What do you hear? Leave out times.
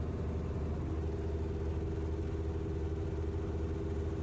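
Ursus C-330's two-cylinder diesel engine running steadily under load while pulling a potato digger, heard from the driver's seat.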